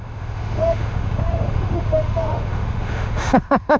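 KTM motorcycle engines idling at a standstill, a low steady rumble. Near the end a short run of laughter cuts in over it.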